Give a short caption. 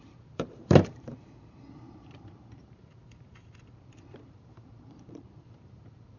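Pliers and small metal parts being handled against a model passenger car's plastic body: a scatter of sharp clicks and taps.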